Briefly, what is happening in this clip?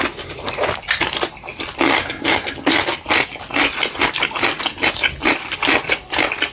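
Close-up eating of jjapaghetti black-bean noodles: wet chewing with many small clicks.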